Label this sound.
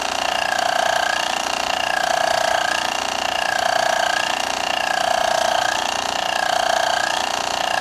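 Stirling engine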